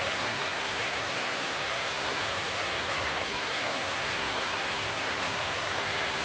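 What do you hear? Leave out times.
Shallow stream rushing and splashing over a rocky bed and small ledges, a steady even rush of water.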